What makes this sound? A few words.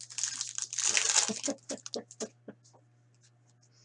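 card pack wrapper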